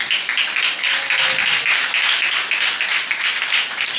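A small audience clapping: a quiet, steady patter of many hand claps.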